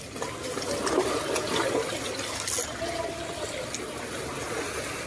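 Seawater lapping and trickling among the rocks of a breakwater, with scattered small clicks.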